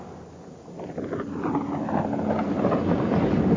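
Saab 9-5 wagon driving fast on a dirt road: rushing wind and road noise that dip about half a second in and build again, with a falling whoosh and a steady engine note coming in.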